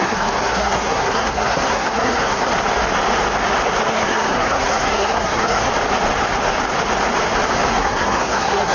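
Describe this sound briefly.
Small waterfall spilling over a rock face and splashing into a rock pool: a steady rush of falling water.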